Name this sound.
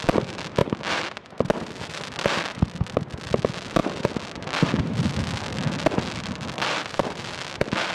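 fireworks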